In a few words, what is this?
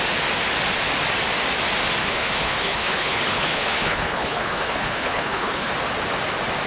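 waterfall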